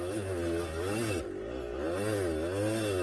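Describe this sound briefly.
Kawasaki KDX two-stroke dirt bike engine revving hard under full throttle on a muddy hill climb. The revs surge up and down several times.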